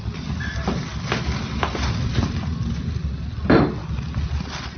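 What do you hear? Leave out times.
Plastic bag and bubble-wrap packaging crinkling and rustling as it is handled.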